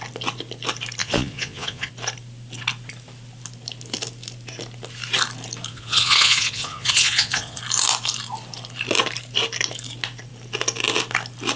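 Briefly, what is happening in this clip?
Biting into and chewing a Brussels sprout with crisp crunching.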